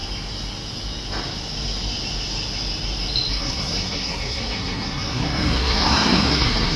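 Steady ambient hum with faint high chirping like insects. A motor vehicle's engine grows louder from about three quarters of the way through.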